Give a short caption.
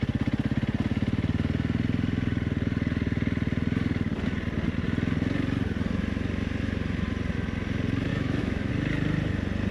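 Honda CRF 300 Rally's single-cylinder four-stroke engine running at low, fairly steady revs with small throttle changes as the motorcycle is ridden along a rocky trail.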